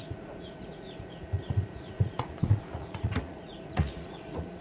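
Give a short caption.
Kitten pouncing and scrambling on carpet after a feather wand toy: soft, irregular thumps and scuffs.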